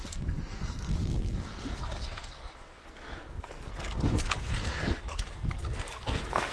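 Wind buffeting the camera microphone with a low rumble, and shallow stream water splashing as a hooked trout thrashes at the surface and is scooped into a landing net. The splashing is loudest in the second half.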